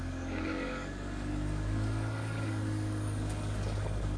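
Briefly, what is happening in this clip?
Alexander Dennis Enviro200 single-deck bus heard from inside the saloon while under way.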